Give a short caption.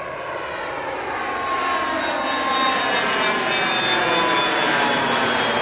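A Bombardier CRJ200 jet climbing out after takeoff and passing overhead.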